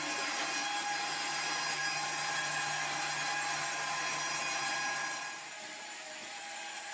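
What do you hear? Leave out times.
Band sawmill blade cutting through a squared timber, a steady whine with several tones.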